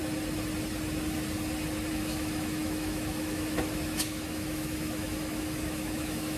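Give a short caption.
Holztek CNC panel saw running steadily with a constant hum.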